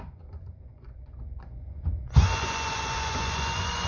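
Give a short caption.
Power drill driving a switch mounting screw into a plastic electrical box.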